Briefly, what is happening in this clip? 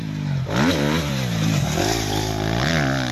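Dirt bike engine revving hard under throttle, its pitch repeatedly climbing and dropping as the rider accelerates and shifts.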